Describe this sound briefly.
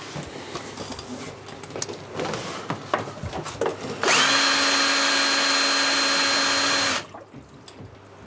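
Electric drill spinning a drill pump.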